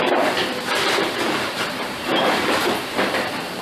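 Cardboard shipping box being opened by hand: a few short scraping rustles as the cardboard flaps are pulled back and the box is handled.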